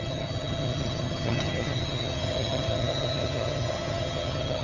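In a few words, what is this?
car lift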